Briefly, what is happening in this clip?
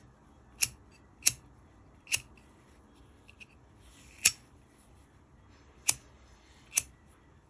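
Japanese-made Zippo-style windproof lighter's hinged metal lid being flicked open and snapped shut over and over: about nine sharp metallic clicks, unevenly spaced.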